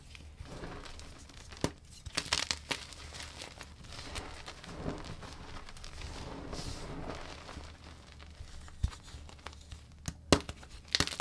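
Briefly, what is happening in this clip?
Chunks of dyed gym chalk being crushed and crumbled by hand: irregular dry crunches and crumbling crackle as the blocks break into powder, with a few louder snaps of bigger pieces breaking.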